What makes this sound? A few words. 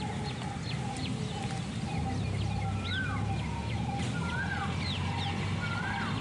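bird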